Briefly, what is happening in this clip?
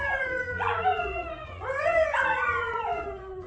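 A yellow Labrador and a brown poodle howling along with a man.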